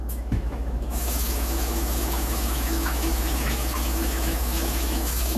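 Kitchen faucet running into a stainless-steel sink while a mushroom is rinsed under it to wash off the dirt. The water comes on about half a second in, runs steadily and shuts off just before the end.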